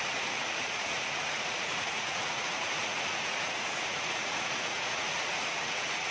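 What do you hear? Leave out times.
Heavy rain falling in a steady, dense hiss.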